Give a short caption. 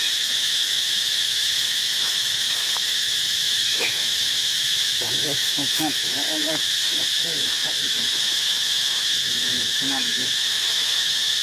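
Steady insect chorus: a continuous high, even buzzing drone of insects such as cicadas or crickets.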